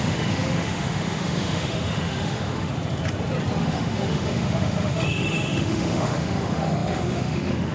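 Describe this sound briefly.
Vehicle horns honking again and again over steady road-traffic noise.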